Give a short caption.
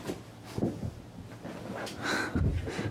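Bed covers and pillows rustling in short swishes as they are jostled.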